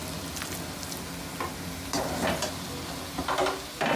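A steel spatula scrapes and knocks against a steel kadhai as cooked potato and bathua bhurji is scooped out into a glass bowl. The scrapes and knocks come more often in the second half, the loudest about four seconds in.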